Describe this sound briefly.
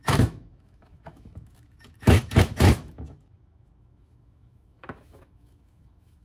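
Hard plastic car speaker pod, speaker and grille cover being handled and set down on a workbench: sharp clicks and knocks in short clusters, a long quiet stretch with a few lone ticks.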